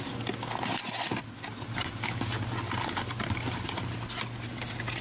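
Small cardboard box of business cards being opened and handled: irregular paper-and-card rustles and light clicks over a steady low hum.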